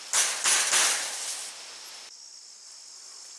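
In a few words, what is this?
hammer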